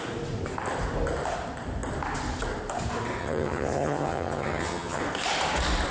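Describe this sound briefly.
Table tennis rallies: a celluloid ball clicking quickly back and forth off the bats and the table, many sharp hits with short pauses between points.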